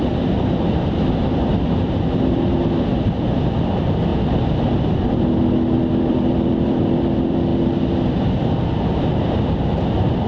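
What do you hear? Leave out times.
Cabin noise of a 2003 BMW M5 E39 driving at speed on a motorway.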